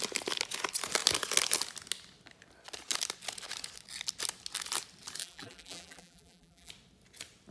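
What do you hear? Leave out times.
A trading-card pack wrapper being torn open and crinkled.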